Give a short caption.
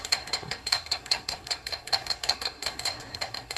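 Pet rat licking the metal sipper tube of a cage water bottle while drinking: rapid clicking of tongue on the metal spout that runs on steadily and breaks off briefly a few times.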